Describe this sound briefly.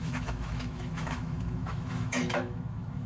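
Steady low background hum, with a few short knocks and clicks scattered through it.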